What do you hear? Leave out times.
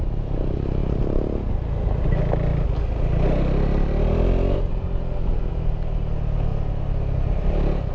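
KTM 390 Adventure's single-cylinder engine running while the bike is ridden off-road, its pitch rising and falling with the throttle. Short knocks and clatter are mixed in.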